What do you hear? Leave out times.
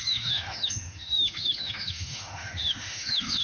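Young chickens peeping.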